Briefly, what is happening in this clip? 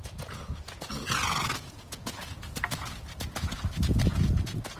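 Hoofbeats of a horse cantering and trotting on gravel arena footing, a steady run of dull strikes.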